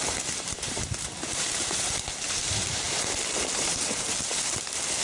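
Tall green weeds and reed stems being pulled and trampled by hand, leaves rustling and stems crackling in many short, irregular clicks.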